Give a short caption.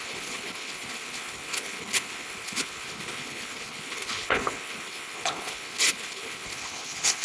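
Chopped onions sizzling steadily in hot oil in a frying pan.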